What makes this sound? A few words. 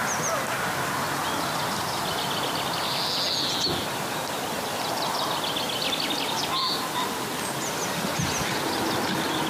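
horse hoofbeats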